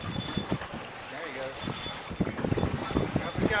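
Fishing reel clicking irregularly under load as a hooked fish is fought on a bent rod.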